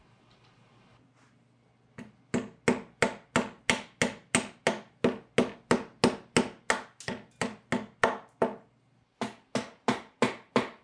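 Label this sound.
hammer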